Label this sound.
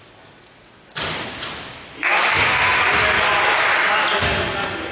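basketball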